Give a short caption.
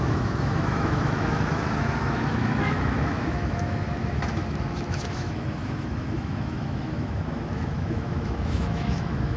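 Steady road-traffic noise.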